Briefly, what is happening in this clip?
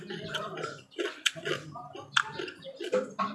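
A person chewing crunchy raw cucumber close to the microphone, with irregular wet crunches and mouth clicks.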